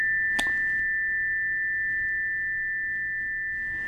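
Two tuning forks from a one-octave chakra set, the D and E, struck one against the other and ringing together as a steady high two-note tone that fades slowly. A light click sounds about half a second in.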